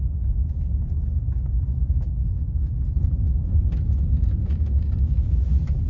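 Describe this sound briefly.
Steady low rumble of a vehicle's engine and tyres on a snow-covered road, heard from inside the cab, with scattered light ticks.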